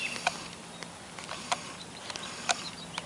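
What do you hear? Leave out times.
Golf iron shot off a fairway.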